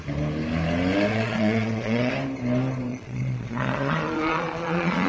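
Competition car's engine revving hard as it accelerates, its pitch climbing and dropping back several times.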